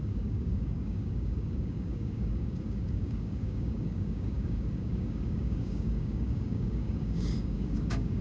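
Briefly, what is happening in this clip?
Airbus A321 cabin noise during the descent: a steady low drone of the engines and airflow.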